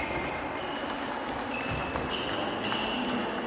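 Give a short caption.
Table tennis ball in a rally, bouncing on the table and off the bats.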